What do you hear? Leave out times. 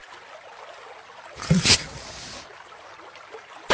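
Close-up sounds of skincare being applied to the face.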